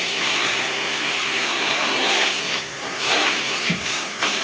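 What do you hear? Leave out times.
Vacuum cleaner running steadily with a motor whine, its hand nozzle sucking over velvet sofa upholstery. The suction hiss swells and drops as the nozzle is pressed onto and lifted off the fabric, with occasional knocks of the nozzle.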